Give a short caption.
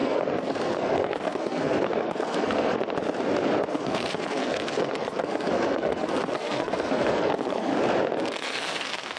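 Aerial fireworks going off in a continuous dense barrage: rapid overlapping bangs and crackle with no pause.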